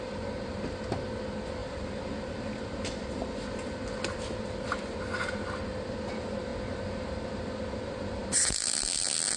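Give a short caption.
MIG welder arc crackling in two bursts.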